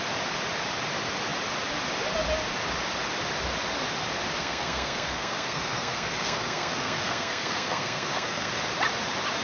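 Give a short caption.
Steady rush of running water.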